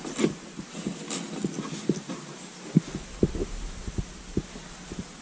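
Irregular dull, low knocks and thumps, a few a second, dying away shortly before the end.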